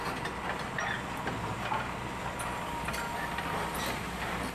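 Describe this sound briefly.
Heavy diesel engine running steadily, with a constant high whine and a few knocks.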